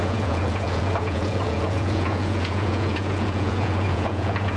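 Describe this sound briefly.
Sawmill log-deck machinery running steadily, a constant low hum with an even mechanical rattle and hiss over it.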